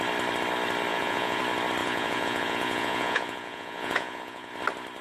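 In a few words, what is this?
chainsaw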